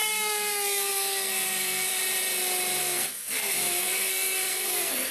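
SfunPro 16V cordless drill, set to hammer mode, boring into a wooden log with a 12 mm multi-purpose bit. The motor whine drops slowly in pitch under load, stops briefly about three seconds in, and runs again for about a second and a half. A few short trigger blips come near the end.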